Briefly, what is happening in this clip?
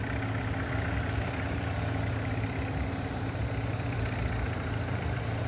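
Heavy diesel engines of vintage earthmoving machines (crawler dozer and excavators) running steadily at work.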